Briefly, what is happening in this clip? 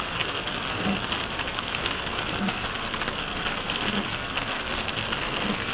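Heavy rain pelting the windshield and roof of a car at highway speed, heard from inside the cabin as a steady dense hiss.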